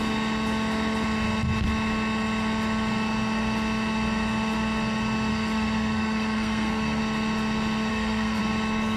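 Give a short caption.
Electric heat gun running steadily: a constant fan-motor hum with a few steady tones.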